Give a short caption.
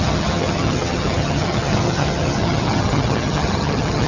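Turbulent white water rushing steadily through a concrete channel, a continuous even rush with no break.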